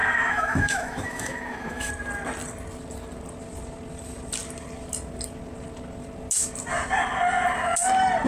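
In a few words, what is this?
animal call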